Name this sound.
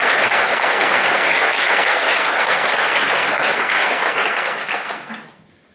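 audience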